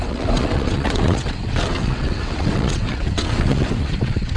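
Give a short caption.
Wind buffeting the microphone of a camera on a descending mountain bike, over a steady rumble of knobby tyres on a dirt trail, with frequent clicks and rattles from the bike as it runs over roots and bumps.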